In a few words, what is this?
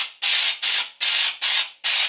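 spray gun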